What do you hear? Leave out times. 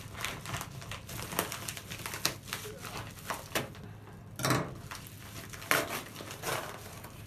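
Yellow paper padded mailer being torn open and handled: irregular crinkling of the paper.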